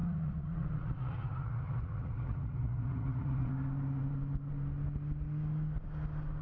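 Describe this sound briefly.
BMW E30 race car's engine heard from inside the cabin under a long pull.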